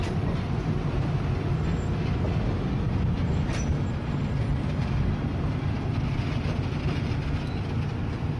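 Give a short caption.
Passenger train coaches rolling past on the rails.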